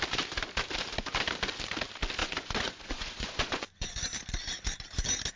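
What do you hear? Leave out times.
Fire crackling and popping densely and irregularly.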